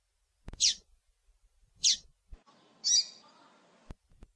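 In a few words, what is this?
seedeater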